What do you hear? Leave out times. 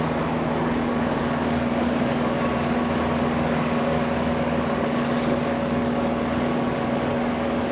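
Outboard motor running steadily under way, a constant hum with no change in speed, over the rush of water and wake along the boat's hull.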